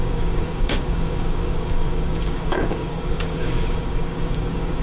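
A disposable lighter clicking as it is struck, four short sharp clicks spread over a few seconds, over a steady low hum.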